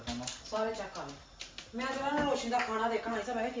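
Voices talking in a small room, with a few light clicks.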